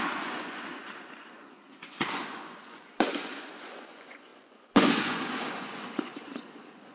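Fireworks going off: five sharp booms over about eight seconds, each trailing off in a long echo, with a few smaller pops between the fourth and fifth.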